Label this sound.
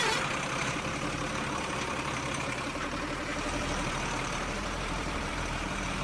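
truck engine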